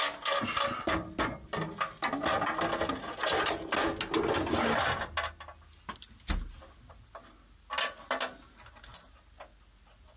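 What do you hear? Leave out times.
Handling noise as a sealed lead-acid battery is set into a metal power-supply cabinet and its leads are connected.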